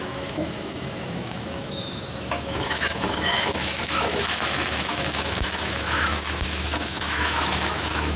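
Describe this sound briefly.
Pesarattu batter frying in oil on a thick pan, sizzling and crackling as its underside browns.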